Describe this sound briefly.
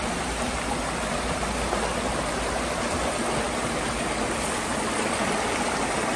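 Small rocky woodland brook running steadily over stones and little cascades, an even rush and babble of water.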